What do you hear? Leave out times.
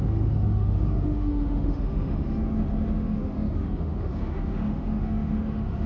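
A 2005 Mercedes-Benz OH1728 bus running, heard from inside the passenger cabin.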